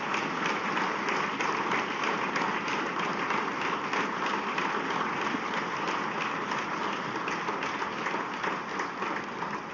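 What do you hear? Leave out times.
Audience giving a long standing ovation.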